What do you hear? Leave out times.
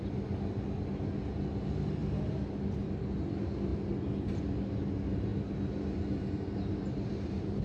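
City ambience.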